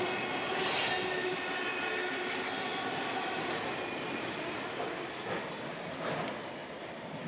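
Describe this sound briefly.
Freight train of auto rack cars rolling past, wheels rumbling with a few sharp clicks and a steady high-pitched tone over them.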